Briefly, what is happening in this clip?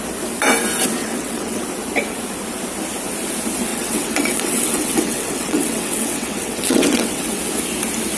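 Lentil fritters sizzling steadily in hot oil, with sharp clinks of a steel spatula against the frying pan and a steel plate as they are turned and lifted out.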